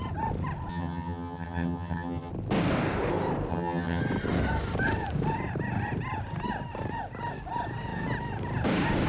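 Many men's voices whooping and yelping war cries together, a dense stream of short rising-and-falling shouts from charging warriors. Two sudden loud bursts of noise break in, about two and a half seconds in and again near the end.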